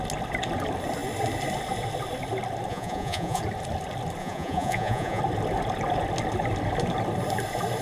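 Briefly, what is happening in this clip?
Underwater sound picked up through a camera housing: a steady muffled rush of water.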